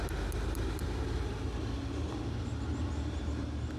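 Steady low background hum and rumble, with a few faint sharp ticks in the first second.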